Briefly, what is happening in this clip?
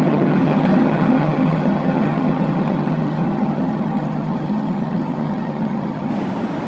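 Athens Metro train pulling out of the station and running off into the tunnel.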